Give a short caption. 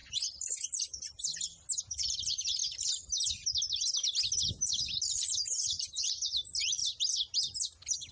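A flock of saffron finches chattering: a dense, continuous mass of high chirps from many birds at once.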